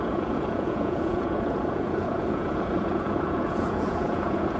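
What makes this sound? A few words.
boat engine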